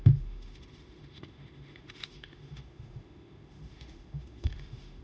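Trading cards and a card pack being handled on a table: two sharp knocks right at the start, light clicks and rustles, and another knock near the end.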